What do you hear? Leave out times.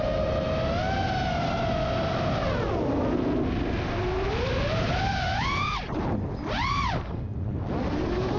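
Freestyle FPV quadcopter's brushless motors and propellers whining, the pitch rising and falling with the throttle.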